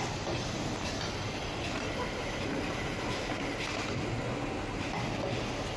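Automatic two-head servo liquid filling machine and its bottle conveyor running, a steady mechanical rattle with scattered clacks of plastic detergent bottles being handled.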